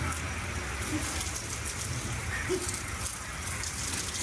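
Water spraying from a garden hose onto a wet concrete floor: a steady rushing hiss.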